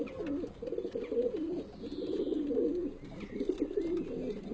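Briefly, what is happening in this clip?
Homing pigeons cooing.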